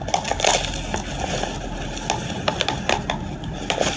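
Hands working loose potting soil in a ceramic pot and handling a thin plastic nursery pot: irregular sharp crackles and clicks, several in quick succession near the middle.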